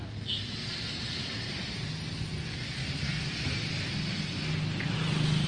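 A car engine running close by, its low hum growing louder and shifting in pitch toward the end, over a steady rush of traffic noise.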